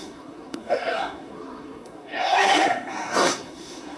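A man gasping hard in distress from the burn of a Trinidad Scorpion Butch T chilli: a short gasp about a second in, then a long loud gasp a little after two seconds and a shorter one just after.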